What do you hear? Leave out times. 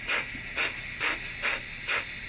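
SoundTraxx Tsunami sound decoder playing steam locomotive sounds through a small speaker in the smokebox of a model D&RGW C-16. It starts as a steady steam hiss.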